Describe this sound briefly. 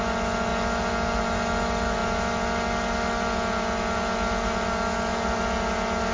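DJI Mavic Air 2 quadcopter's propellers whining steadily as it hovers just after takeoff.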